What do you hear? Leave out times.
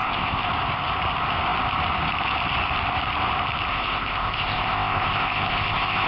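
Mountain bike riding over a dirt and gravel track.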